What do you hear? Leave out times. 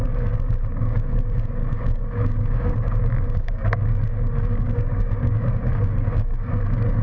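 Steady low rumble of wind buffeting the microphone of a bicycle-mounted camera and tyres rolling on a paved path, with a steady hum running through it.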